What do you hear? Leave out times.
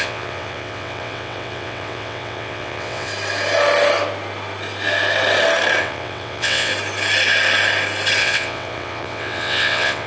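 Wood lathe running with a steady low hum while a hand-held turning chisel cuts into the spinning wooden spindle in many short scraping strokes, shaping a row of beads.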